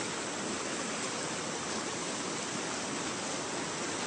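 Shallow river water rushing over rocks in a small rapid, a steady close-up rush.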